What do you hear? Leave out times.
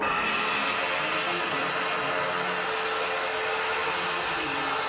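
Circular saw running steadily as it cuts through wooden floor blocking.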